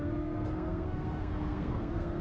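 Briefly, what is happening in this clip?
Inline-four superbike engine under way, rising in pitch as it accelerates and dropping sharply at each gear change, several times over.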